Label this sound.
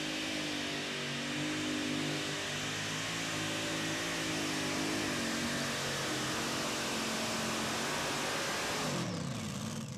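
tractor engine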